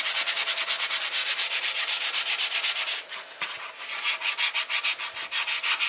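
Foam-backed fine-grit sanding pad rubbed quickly back and forth over a leather steering wheel rim, a fast even scratching at about eight strokes a second, lightly scuffing the surface before dyeing. The strokes pause briefly a little past halfway, then carry on a little softer.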